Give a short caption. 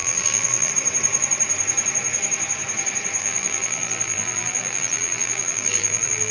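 An insect's steady high-pitched trill, pulsing fast and evenly throughout, with a few faint light taps.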